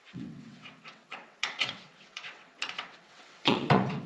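Hammer driving a steel hinge pin into a Renault Estafette's rear swing-door hinge. Scattered metal knocks and clinks give way, about three and a half seconds in, to a fast run of louder blows.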